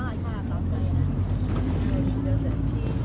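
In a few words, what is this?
boat engine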